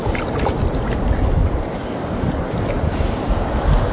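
Shallow river water swirling and lapping around a landing net as a chub is drawn in through the current, with a low wind rumble on the microphone.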